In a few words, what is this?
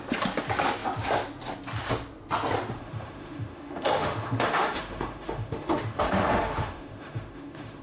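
card pack wrapper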